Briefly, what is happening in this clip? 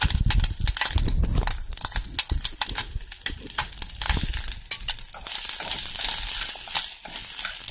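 Asparagus and bacon sizzling in a nonstick frying pan over medium heat, with the spatula scraping and clicking against the pan as the pieces are stirred.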